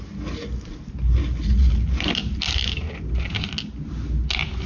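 A Bornean orangutan handling and eating food in a transport crate: four or five short crackling noises over a low rumble that starts about a second in.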